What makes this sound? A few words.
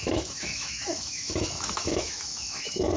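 pig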